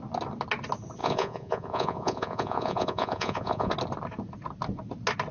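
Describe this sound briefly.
A wrench working the hydraulic line fittings at the master cylinder: a string of irregular metallic clicks and taps.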